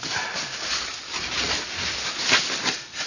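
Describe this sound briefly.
Irregular knocks, taps and rustles as TV stand parts and packaging are handled.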